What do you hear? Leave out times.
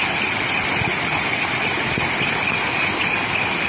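Steady chorus of night insects, crickets among them, high and even.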